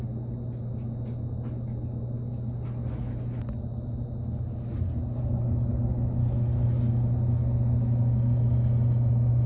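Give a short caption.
Steady low hum inside a JR Kyushu 787 series electric train car standing at a station.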